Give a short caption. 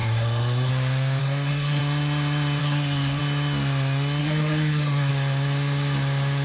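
Two-stroke chainsaw on an Alaskan chainsaw mill running near full throttle, ripping lengthwise through an ash log.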